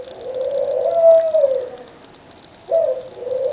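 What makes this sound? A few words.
dove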